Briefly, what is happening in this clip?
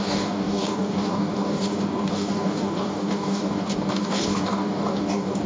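Two people eating roast chicken with their hands: wet chewing and lip-smacking with irregular small clicks as meat is torn and bitten, over a steady low hum.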